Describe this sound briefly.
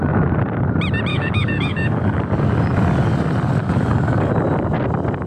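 Wind rushing over a helmet-mounted phone's microphone on a moving motorcycle, with engine and road noise underneath.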